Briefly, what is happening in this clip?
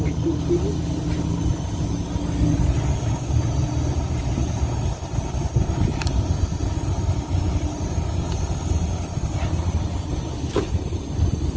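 Portable gas burner running under a pot of soup: a steady low rumble with hiss, and a few faint clicks.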